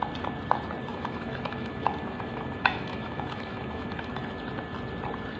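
Metal spoon stirring a wet paste of chili powder and sesame oil in a glass bowl, with irregular light clicks of the spoon against the glass. The sharpest click comes about three seconds in.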